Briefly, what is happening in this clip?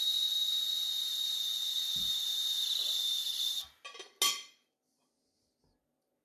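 Steam venting from the boiler of a Wilesco D16el toy steam engine: a steady high whistle over a hiss.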